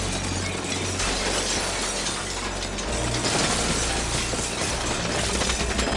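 Very rapid automatic gunfire from a movie action scene, a dense unbroken rattle of shots with bullets striking and shattering things around, over a low rumble.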